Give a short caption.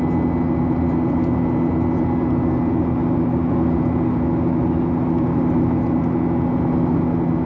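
Steady cabin drone of a Ryanair Boeing 737's jet engines during the climb after take-off, heard beside the engine. It is a deep, even hum with a thin, steady high whine over it.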